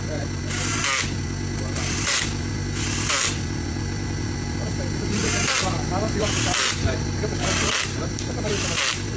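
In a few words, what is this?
power driver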